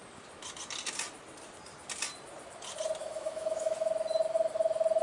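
Giant Antpitta singing: a low, hollow trill of rapid pulses on one pitch, starting about three seconds in and rising slightly as it goes. A few sharp clicks come before it, about a second and two seconds in.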